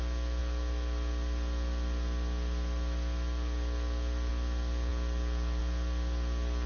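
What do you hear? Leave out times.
Steady electrical mains hum with a dense stack of overtones, unchanging throughout, picked up in the chamber's sound feed while the microphones are open and nobody speaks.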